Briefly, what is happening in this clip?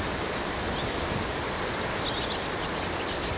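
Outdoor ambience: a steady, even rushing noise.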